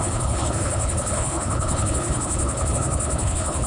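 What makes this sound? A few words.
freight train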